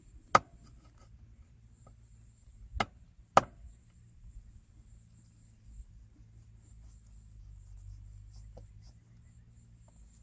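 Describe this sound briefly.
Knives chopping quail on thick round wooden chopping boards.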